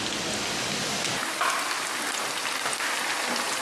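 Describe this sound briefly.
Battered snacks deep-frying in a pan of hot oil.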